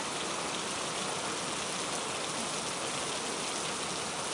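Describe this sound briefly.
Steady recorded rain, an even hiss of drops with no rise or fall, used as the background layer of a subliminal audio track.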